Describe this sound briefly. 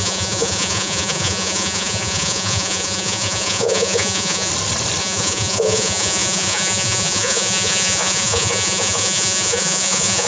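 Garlic cloves and onion pieces dropped one at a time into an aluminium pot of hot oil, each landing with a sharp clink that briefly rings the pot, over a sizzle that grows louder.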